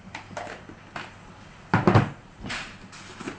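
Small knocks and clatters of kitchen containers being handled on a tabletop, the loudest a thump a little over one and a half seconds in.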